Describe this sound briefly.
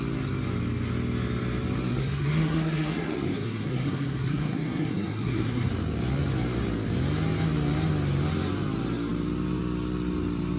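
Small single-cylinder motorcycle engines held at high revs under heavy load in a rope tug-of-war between two bikes. The pitch keeps rising and falling as the throttle is worked and the rear tyre spins in the dirt.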